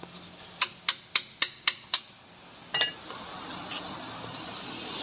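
A quick series of six sharp metallic taps, about four a second, then a single ringing clink: a steel hand tool working at the metal brake cover of a road roller's drum. A louder, even rushing noise builds near the end.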